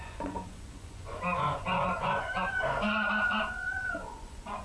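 Domestic fowl calling in a quick run of repeated pitched calls lasting about three seconds, with another run starting near the end.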